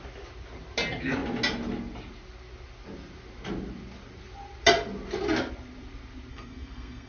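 Metal pots and utensils clattering: a few separate knocks and scrapes, the sharpest and loudest about four and a half seconds in.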